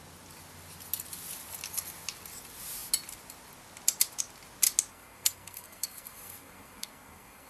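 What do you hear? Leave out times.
Konica Autoreflex TC 35mm SLR camera being handled: scattered small mechanical clicks as its controls are worked, including the shutter speed dial being turned.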